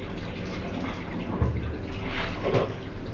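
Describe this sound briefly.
Dishes being washed by hand at a kitchen sink: water running from the tap, with scattered clinks and knocks of plates, steel cups and glasses being handled.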